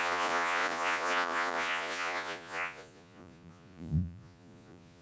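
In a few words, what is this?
applause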